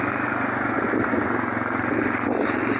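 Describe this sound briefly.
Motorcycle engine running steadily at low road speed.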